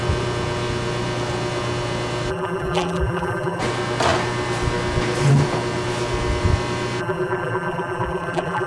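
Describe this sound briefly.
Scattered clicks and knocks of metal parts and tools being handled in an open amplifier chassis, over a steady low hum.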